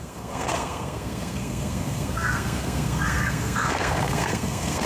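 Birds calling in the morning: two short phrases of a few quick arched notes in the middle, and louder, rougher calls about four seconds in and again at the end. At the very start, a couple of sharp rustles as a tent flap is pulled open.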